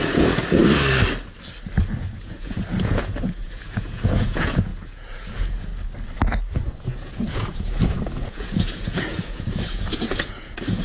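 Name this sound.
dirt bike engine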